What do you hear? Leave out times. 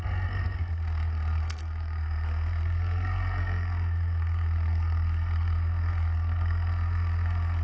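Dirt bike engine running under throttle along a rough trail, heard from a camera on the bike, with a heavy low rumble.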